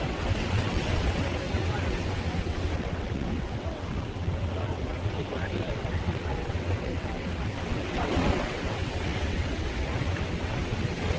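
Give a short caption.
Crowded beach ambience: small waves washing in at the water's edge and wind on the microphone under the mixed chatter of many beachgoers.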